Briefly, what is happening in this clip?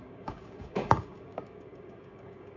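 Scattered light taps and clicks of hands handling things on a kitchen counter.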